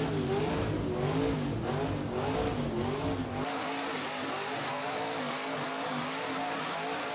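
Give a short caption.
Mega mud truck's rear-mounted big-block engine running hard, its pitch wavering up and down as the throttle is worked.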